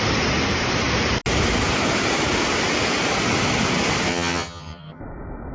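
Rushing water of a waterfall: a loud, steady hiss that cuts out for an instant about one and a half seconds in, and gives way near the end to a quieter, duller noise.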